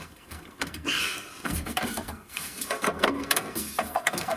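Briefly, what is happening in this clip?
Cables and connectors being handled and plugged into the back of an amplifier rack: irregular clicks, knocks and rustling.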